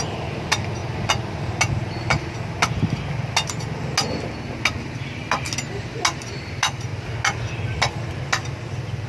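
Light metal-on-metal tapping on a billhook blade with a thin steel rod, about two taps a second, each with a short ring.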